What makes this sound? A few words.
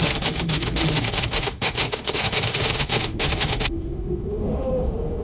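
typewriter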